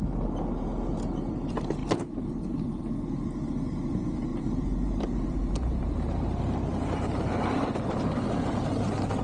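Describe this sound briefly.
A 1999 Chevy Suburban's engine runs steadily under load while its straight-blade plow pushes snow, over a constant noisy hiss.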